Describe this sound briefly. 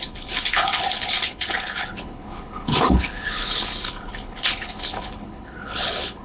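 Plastic ramen sauce and seasoning packets crinkling as they are torn open and squeezed out into a cup of instant noodles.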